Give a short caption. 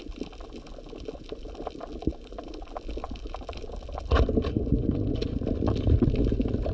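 Muffled underwater sound heard through a camera housing.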